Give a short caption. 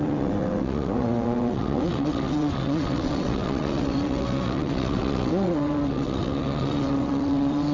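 Dirt bike and quad engines running hard at speed.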